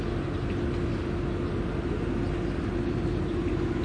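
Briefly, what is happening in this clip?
Steady low rumble with a constant droning hum, with a few faint ticks.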